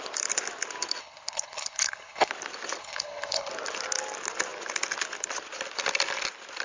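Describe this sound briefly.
Scattered clicks, taps and rustling from a screwdriver and stiff wires being worked at the terminals of a metal electrical disconnect box.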